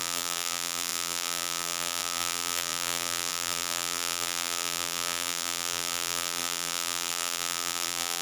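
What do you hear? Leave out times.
Small waterfall pouring down a rock face into a shallow pool, a steady, even rush of falling and splashing water.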